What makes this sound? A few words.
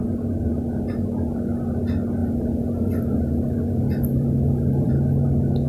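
vegetable peeler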